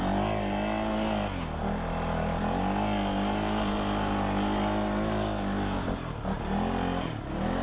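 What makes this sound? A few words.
engine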